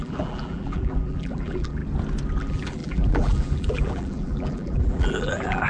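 A low, steady engine hum, with a few dull knocks and a short rising whine near the end.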